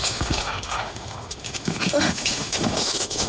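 Rear side door of a 2002 Jeep Liberty being opened by hand: the handle pulled, the latch clicking, and a few knocks as the door swings open.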